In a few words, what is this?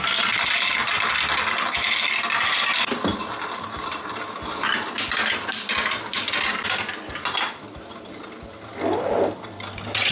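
marble run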